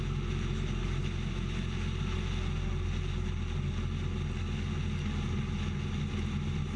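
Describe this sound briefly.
Motorcycle engine running steadily at highway cruising speed, a constant low drone with no change in pitch.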